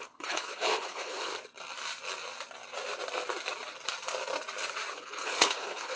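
Latex 260 modelling balloon squeaking and rubbing as it is twisted into small loops by hand, with two sharp clicks near the end.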